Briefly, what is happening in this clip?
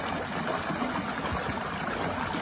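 Small shallow stream running steadily over a short cascade into a pool, an even rush of water.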